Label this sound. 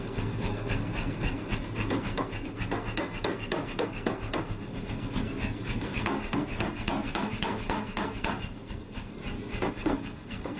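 power hammer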